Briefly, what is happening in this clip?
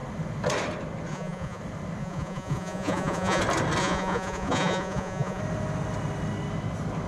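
Rotary bored-pile drilling rig's engine running steadily, with a handful of sharp metal clanks as the steel drilling bucket is swung in and knocks against the rig.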